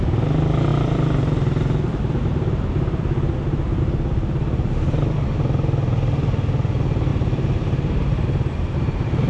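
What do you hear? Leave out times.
Yamaha motor scooter riding along a city road: steady engine hum with tyre and road noise as it slows from speed into traffic.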